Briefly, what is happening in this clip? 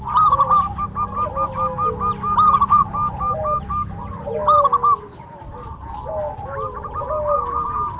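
Zebra dove (perkutut) cooing: quick runs of staccato notes rolling into lower, curving coos.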